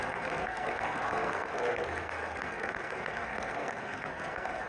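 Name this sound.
audience applause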